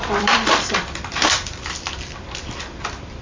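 Small metal hardware being handled: a quick series of sharp metallic clicks and clatters, loudest about a half and one and a half seconds in, then fewer, lighter clicks.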